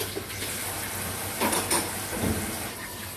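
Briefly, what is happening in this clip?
Kitchen tap running into the sink while dishes are washed, with a few sharp clinks of dishes.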